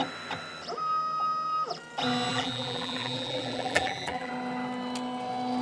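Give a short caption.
Printrbot Simple Metal 3D printer's stepper motors whining in quickly shifting tones as the print head moves back and forth laying down plastic.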